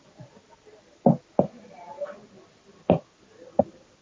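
Four short, dull taps in two pairs, the second pair about a second and a half after the first, with quiet in between.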